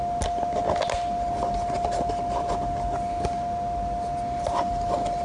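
A steady hum held at one pitch, with a few sharp clicks and knocks over it: one about half a second in, a quick cluster just after, and another about four and a half seconds in.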